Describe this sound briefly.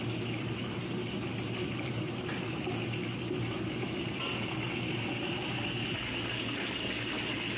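Flour-coated chicken pieces deep-frying in hot oil in a steel wok.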